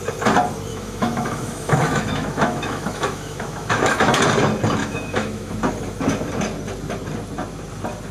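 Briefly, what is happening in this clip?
Hitachi hydraulic excavator's diesel engine running steadily under load, with repeated irregular bursts of scraping and clatter as the bucket cuts into soil and roots and dumps them.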